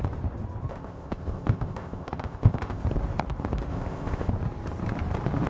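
Aerial fireworks display: shells bursting in a rapid, irregular series of bangs and crackles over a continuous low rumble.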